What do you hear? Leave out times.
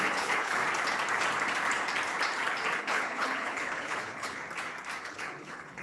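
Audience applauding.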